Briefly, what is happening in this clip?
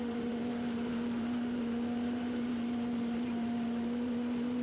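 Pik Rite 290 tomato harvester running steadily, a constant machine hum at one even pitch over a rushing mechanical noise.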